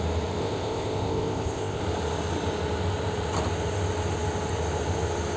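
Liebherr R9200 mining excavator's diesel engine running steadily, a deep even drone with a constant whine above it.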